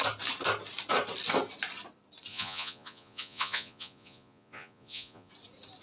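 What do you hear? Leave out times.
Scissors snipping through brown pattern paper, a run of quick crisp cuts with paper crackle.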